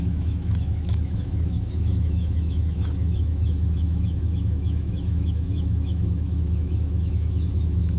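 A 2000 Chevrolet Silverado's 4.8-litre V8 idling steadily through a Flowmaster exhaust, a low, even rumble. From about a second in, a bird calls over it with a quick run of short, high chirps, about three or four a second.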